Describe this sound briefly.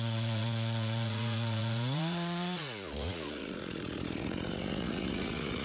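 Stihl MS311 two-stroke chainsaw cutting through an elm trunk in three long stretches, with the engine revving up and down between the cuts.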